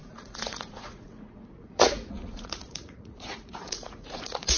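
Glue-and-lotion slime being kneaded and squeezed by hand, making irregular small wet clicks, with a sharper click about two seconds in and another near the end. The purple colouring is being worked through it.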